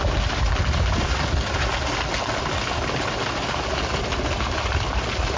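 Steady outdoor noise like running water, an even hiss with a low rumble beneath it and a few faint ticks.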